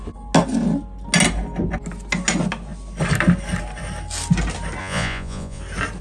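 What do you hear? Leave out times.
Gold wire being drawn through a tungsten carbide drawplate with pliers: a series of irregular scraping, grating pulls with sharp clicks.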